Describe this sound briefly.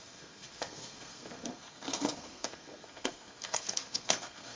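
Small items clicking and knocking as they are rummaged through in an aluminium carrying case.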